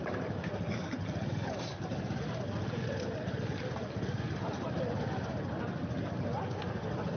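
Street ambience: a steady low rumble of motorcycle engines and traffic under faint, scattered voices of people in the street.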